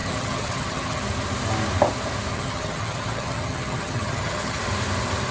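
Razor clams sizzling in a stainless steel pan with oyster sauce, over a steady low hum. A single sharp clink of a metal spoon against the pan about two seconds in.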